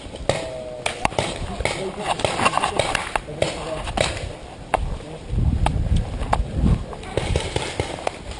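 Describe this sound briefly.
Sharp clicks and knocks at irregular intervals.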